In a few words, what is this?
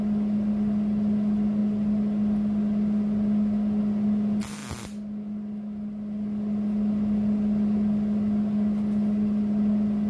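welder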